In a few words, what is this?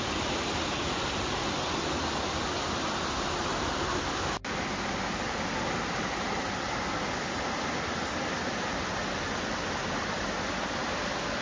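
noise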